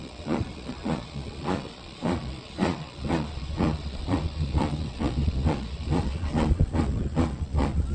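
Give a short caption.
Steam locomotive hauling the train, heard from a carriage window: a steady rhythm of exhaust beats over the rumble of the train, the beats coming faster as it gathers speed.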